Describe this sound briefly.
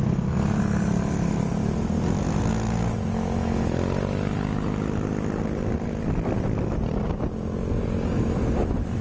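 Honda Click 125i scooter's single-cylinder engine pulling away.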